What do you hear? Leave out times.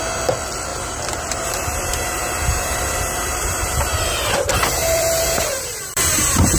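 Electric log splitter: after a stretch of low rumble and knocks.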